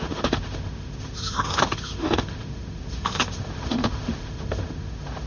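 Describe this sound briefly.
A person biting and chewing crunchy blocks of ice close to the microphone: many sharp, crackling crunches in irregular clusters, with a faint steady hum underneath.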